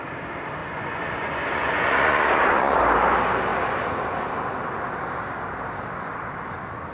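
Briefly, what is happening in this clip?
Two vehicles passing by on a road, one after the other, each swelling up and fading away.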